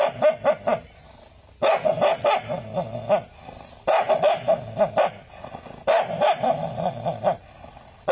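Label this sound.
dog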